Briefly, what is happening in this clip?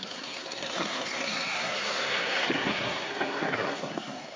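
A dog-track lure machine's motor runs as a racing sighthound is released.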